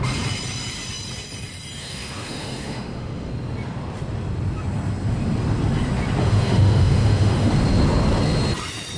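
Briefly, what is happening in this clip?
Double-stack intermodal well cars of a Norfolk Southern freight train rolling past, the wheels squealing in several steady high tones over the continuous noise of wheels on rail. The level dips briefly a few times.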